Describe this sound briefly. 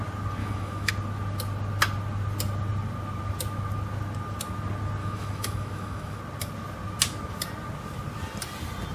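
Rack of audio equipment being switched on.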